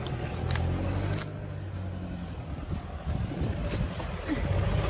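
Toyota Land Cruiser 120's 3.0-litre turbodiesel engine working hard under load as the 4x4 climbs a steep sandy slope, tyres spinning and flinging dirt. A few sharp clicks, and the engine gets louder near the end.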